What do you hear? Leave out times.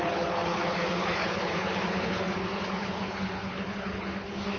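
A pack of mini stock race cars running together on a dirt oval, many engines under power at once. The sound swells loud as the field comes by close, eases as it goes down the far side, and swells again as it comes back round.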